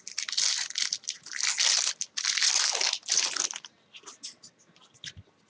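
A foil trading-card pack wrapper being torn open and crinkled in the hands, in several noisy bursts over about three seconds. It is followed by a few faint ticks as the cards are handled.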